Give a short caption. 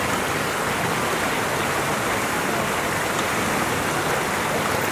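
Steady, even hiss of outdoor background noise.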